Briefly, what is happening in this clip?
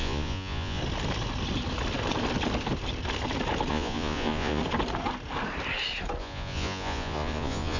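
Mountain bike riding down rough dirt singletrack: tyres rolling and crunching over the trail, with frequent knocks and rattles from the bike over bumps and a heavy low rumble.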